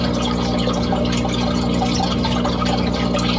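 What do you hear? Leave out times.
Aquarium filter and aeration running: water trickles and bubbles steadily over the low, steady hum of the pump.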